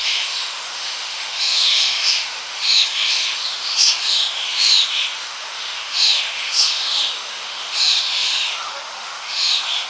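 Birds chirping: many short, high calls, some sliding down in pitch, repeating about once or twice a second.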